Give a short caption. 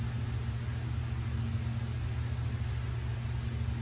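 A steady low machine hum that holds at one even level throughout.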